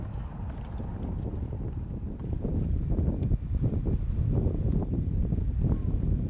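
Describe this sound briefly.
Wind buffeting the microphone of a camera mounted on a fishing kayak.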